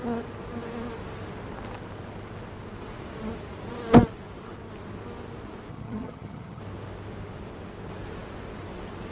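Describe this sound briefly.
Honeybees buzzing steadily around an open hive as frames are lifted out. A few sharp knocks cut through the buzz.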